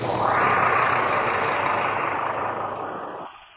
Soundscapes > Urban
Bus leaving 15
Where: Hervanta keskus What: Sound of a bus leaving bus stop Where: At a bus stop in the evening in a calm weather Method: Iphone 15 pro max voice recorder Purpose: Binary classification of sounds in an audio clip
traffic, bus, bus-stop